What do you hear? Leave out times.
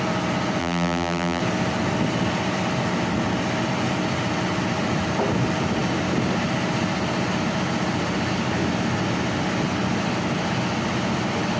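Kiha 183 diesel multiple unit idling at a standstill: a steady diesel engine hum with a constant whine on top.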